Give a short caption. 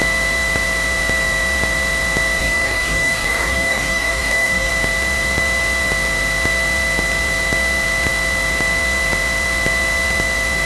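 Cessna 172N's four-cylinder Lycoming engine and propeller: a steady whine over a constant hiss.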